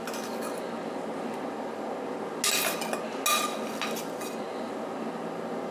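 A metal serving spoon clinking twice against a plate, then tapping once more faintly, as tomato sauce is spooned onto ravioli; each clink rings briefly.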